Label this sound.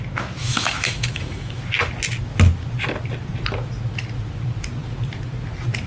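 electric screwdriver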